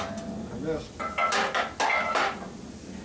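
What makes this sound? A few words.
angle grinder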